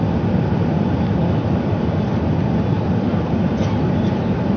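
Steady cabin noise inside an Airbus A380 descending low on approach: a dense, even rumble of engine and airflow noise, heaviest in the low range. A couple of faint clicks sound near the end.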